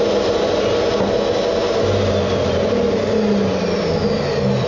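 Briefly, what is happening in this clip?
DeWalt jobsite table saw running steadily at speed while notches are cut in a strip of plastic window stock.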